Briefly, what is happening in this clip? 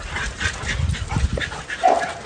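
Rottweilers panting.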